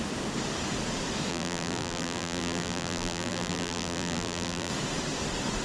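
Steady rushing of water spilling over a small weir or waterfall into a stream pool.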